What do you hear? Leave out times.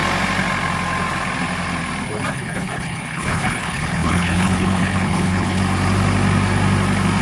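Kirloskar diesel engine of a JCB 3DX backhoe loader running as the machine works over dug-up soil.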